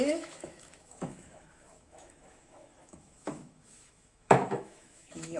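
Wooden spoon and ceramic jug knocking against a stainless-steel pot while the last of a blended soup is emptied in: three sharp knocks spread over a few seconds, the loudest near the end.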